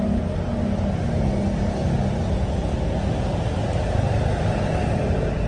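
A steady low rumble of outdoor background noise, with no clear single event.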